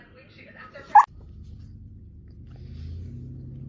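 German shepherd giving one short, sharp yip just over a second in, answering the question of whether he wants more pizza. A low, steady hum follows.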